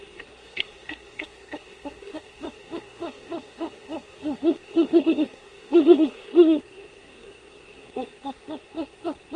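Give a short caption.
Great horned owls calling.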